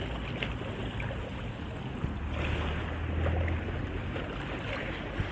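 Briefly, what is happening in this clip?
Choppy river water splashing at the bank.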